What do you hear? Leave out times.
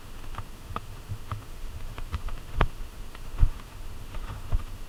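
Fat bike riding a bumpy, leaf-covered dirt trail: irregular clicks and rattles from the bike and camera mount, with a low rumble from the tyres.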